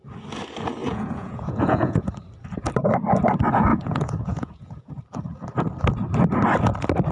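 Loud rustling and scraping close to the microphone in uneven swells, with many sharp clicks: handling noise as the phone is moved about.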